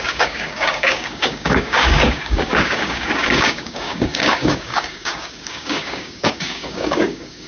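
Irregular clicks and knocks at a wood-fired clay oven: a long wooden pole raking the burning embers, with the fire crackling. The clicks thin out near the end.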